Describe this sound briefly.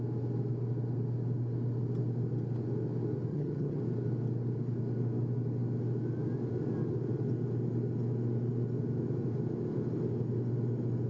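ATR 72-600 turboprop at climb power heard inside the cabin: its Pratt & Whitney PW127M engines and six-bladed propellers make a steady low drone with a strong deep hum.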